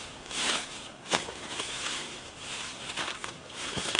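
Dry water-reed cuttings rustling and crackling as they are gathered and pushed across a floor by hand, in a run of short bursts with a sharp snap a little over a second in.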